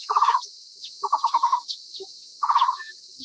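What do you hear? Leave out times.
Taiwan barbet calling.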